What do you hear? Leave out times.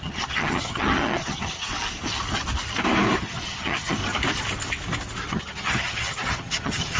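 Water jet from a garden hose spray wand hitting wet dogs, wooden boards and a plastic kiddie pool: a continuous hiss of spray and splashing, broken by many sharp clicks and knocks.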